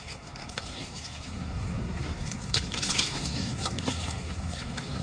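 Water splashing and dripping as hands scoop it from a small sink onto a face: a light trickle with scattered drips and a few louder splashes about two and a half seconds in.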